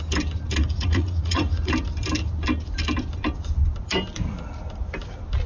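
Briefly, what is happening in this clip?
Irregular metallic clicks, clinks and jingling as a brake pad and a clamp are handled and fitted, over a low steady hum.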